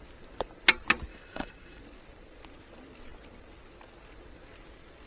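Bicycle with a rigid steel fork rolling along a path, its tyres giving a steady rolling noise, with a short cluster of sharp knocks and rattles between about a half and one and a half seconds in.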